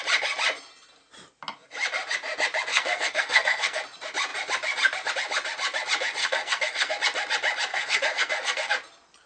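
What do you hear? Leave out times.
A thin hand file rasping back and forth in the blade slot of a wooden bucksaw arm, in quick strokes.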